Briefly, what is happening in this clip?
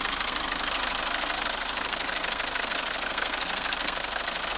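SsangYong Rexton Sports 2.2-litre diesel engine idling just after start-up, with a steady, rhythmic ticking rattle ('ttaga-ttaga') from a worn crankshaft damper pulley on the accessory belt drive.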